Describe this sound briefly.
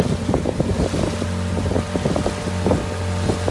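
Outboard motor running steadily, pushing an inflatable boat along.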